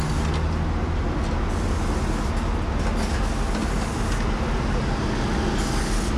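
Fire truck's engine running steadily to power its aerial ladder: a loud, even low drone.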